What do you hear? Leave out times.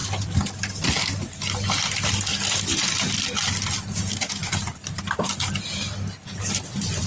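Persian and Himalayan kittens scrambling and pouncing over plastic-wrapped boxes and bubble wrap: irregular rustling and crinkling with sharp little clicks and knocks. A steady low hum runs underneath.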